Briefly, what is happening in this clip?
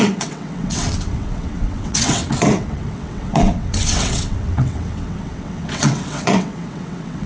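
Small hand wrench and socket clicking and clinking on the steel oil pan bolts of a Jeep 4.0 inline-six as they are run in and tightened.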